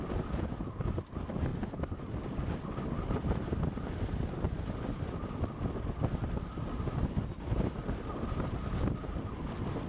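Strong gusty wind buffeting the microphone, a loud rough rumble that flutters constantly, with a faint steady tone underneath.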